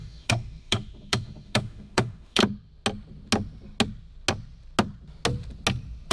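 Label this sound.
hammer, circular saw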